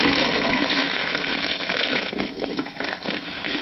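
Soaked cardboard being peeled up off waterlogged worm-bin bedding: a faint wet crackling with dripping and trickling water, louder at first and dying away over the last couple of seconds.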